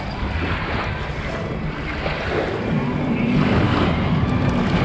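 Small waves washing and breaking onto a sandy river shore, with wind buffeting the microphone. A low, steady engine drone runs underneath.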